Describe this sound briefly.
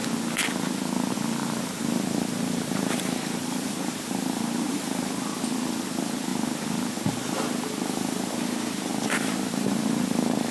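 Bengal kitten purring steadily and softly as it is stroked, an even pulsing rumble throughout.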